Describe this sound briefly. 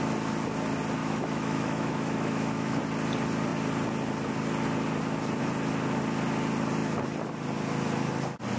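Riverboat's engine running steadily under way, a constant hum under the rush of water and wind on the microphone.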